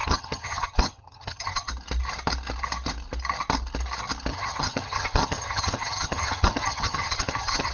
Sound effects > Objects / House appliances
TOYMech-Blue Snowball Microphone, CU Top, Spiral Plunger, Push, Spinning Nicholas Judy TDC
A spinning top spiral plunger pushing then spins freely.